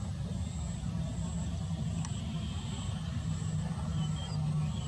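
Boeing 737 jet engines running at low thrust as the airliner taxis, a steady low rumble. A single sharp click comes about two seconds in.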